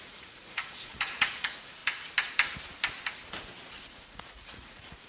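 Chalk writing on a blackboard: a run of sharp taps and short scratches as symbols are chalked, most of them between about a half and three and a half seconds in, a few fainter ones after.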